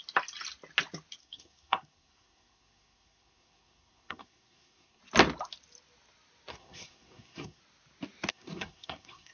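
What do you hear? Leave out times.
Steel bolt cutter handles set down into a tray with a few sharp knocks.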